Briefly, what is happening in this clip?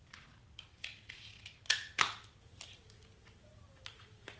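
Hands handling cardstock and tape: scattered small clicks, taps and brief scrapes and rustles as paper pieces are taped down.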